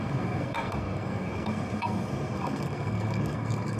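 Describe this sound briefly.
Whisky poured from a glass bottle into a thermos flask, over a steady low background hum.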